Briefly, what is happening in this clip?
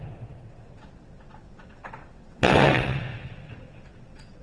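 Gunshots on a covered firing line from several shooters: about eight sharp reports at irregular intervals, each with a long echoing tail off the concrete. Most come while the bench-01 shooter is writing or loading, so they are other shooters' guns.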